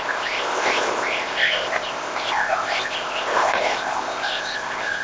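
Birds chirping and calling, many short rising and falling notes, with a sharp click about three and a half seconds in and a long steady whistle near the end.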